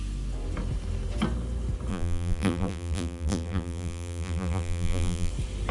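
Ground pork and turkey sizzling as they sear in a stainless steel pan, with a spatula scraping and knocking against the pan as it breaks up the meat; a handful of sharp clicks, the loudest a little under three seconds in and about half a second later.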